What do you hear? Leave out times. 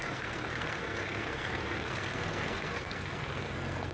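Four-wheel-drive vehicle's engine running steadily with a low hum as it sets off, with a few faint clicks over it.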